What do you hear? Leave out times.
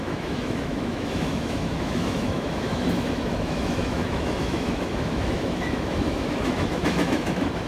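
Coal cars of a freight train rolling past close by: a steady rumble of steel wheels on rail, with the clickety-clack of wheels passing over rail joints.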